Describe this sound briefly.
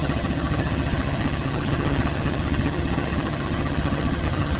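Honda GX390 single-cylinder four-stroke petrol engine driving a canal boat, running steadily.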